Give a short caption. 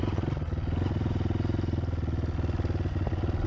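Honda CRF230F's single-cylinder four-stroke engine running as the bike is ridden.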